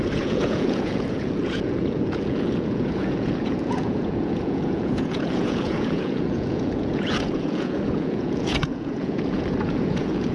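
Fast river water rushing over rapids below a low dam, a steady, even noise, with a few short clicks standing out, the sharpest about nine seconds in.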